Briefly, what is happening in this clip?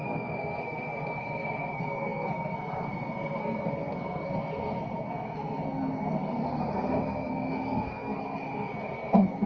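Case 1455XL tractor's diesel engine running steadily with a constant high whine.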